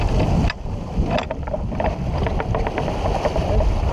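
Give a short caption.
Wind buffeting the microphone of a camera on a moving sailboat, gusty and uneven with a few brief lulls. Water rushes along the hull, and indistinct crew voices and scattered knocks and clicks come from the deck.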